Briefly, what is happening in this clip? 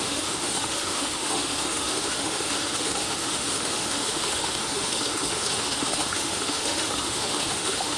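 Small rock waterfall spilling into a koi pond: a steady splashing trickle of running water.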